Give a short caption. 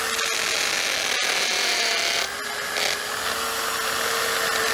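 Electric drill with a masonry bit boring into a cement-stabilized compressed earth block wall, its motor running steadily under load with a gritty drilling noise. The drill eases off briefly a few times before biting in again.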